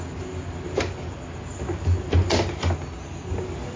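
A few sharp plastic clicks and knocks, bunched together about two to three seconds in, from hands handling a CNY portable embroidery machine and its embroidery hoop, over a low steady hum.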